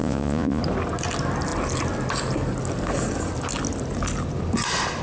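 Close-miked eating of Maggi instant noodles: wet chewing and mouth sounds, with scattered small clicks of a steel spoon against a steel bowl and a louder clatter shortly before the end.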